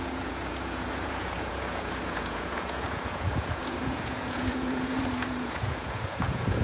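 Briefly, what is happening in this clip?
Diesel engine of a box truck running as the truck reverses slowly, a steady low rumble with a faint steady hum.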